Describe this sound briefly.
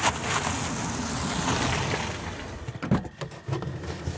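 A rush of car noise swells and fades.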